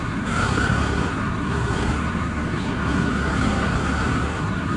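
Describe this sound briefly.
Kubota B2261 compact tractor's diesel engine running under load while the front loader's ripping blade tears out a stump, the engine note and a high whine rising and falling as the loader works.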